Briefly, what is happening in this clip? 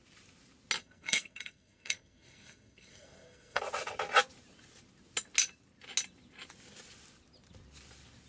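Metal clinks, clicks and rattles of an angle grinder's discs, washer and spindle nut being handled as one wheel is taken off and another fitted.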